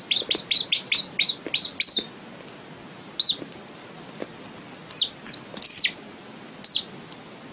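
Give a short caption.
Young chicken chick peeping.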